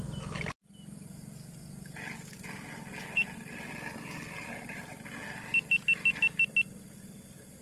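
A steady low motor hum, cut off for an instant about half a second in and then going on quieter. Around the middle comes a quick run of about seven short high beeps, with a single beep a little earlier.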